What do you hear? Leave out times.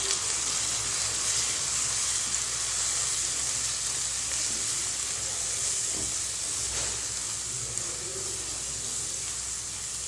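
Spice masala (mutton masala powder with onion, tomato and ginger-garlic paste) frying in hot oil in a nonstick pan: a steady sizzle, with a wooden spatula stirring and scraping through it as the masala is sautéed.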